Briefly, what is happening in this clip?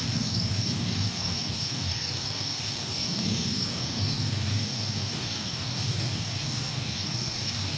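Steady background noise of an aquarium hall: a low rumble that swells and eases slightly, under an even hiss and a thin, steady high whine.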